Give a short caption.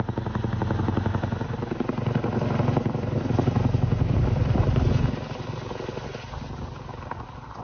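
CH-47 Chinook tandem-rotor helicopter hovering overhead with a slung load, its rotor blades beating in a fast, steady chop.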